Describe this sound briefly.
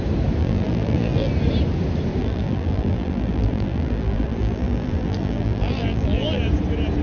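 Players' shouts and calls from across an outdoor field, over a steady low rumble.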